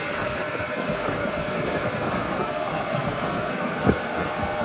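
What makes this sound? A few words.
electric hoist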